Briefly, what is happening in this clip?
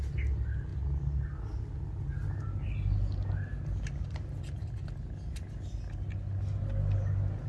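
Small birds chirping in the background over a steady low rumble.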